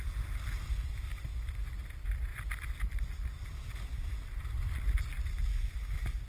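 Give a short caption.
Wind rumbling on a pole-mounted camera's microphone as a snowboard rides through deep powder, with a faint hiss and scattered light scrapes of snow under the board.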